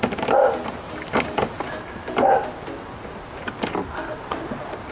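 Screwdriver turning a very tight screw out of a plastic car door panel under the door handle: irregular clicks and knocks, the loudest two about half a second and two and a half seconds in.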